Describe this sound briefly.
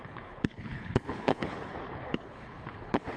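Fireworks display.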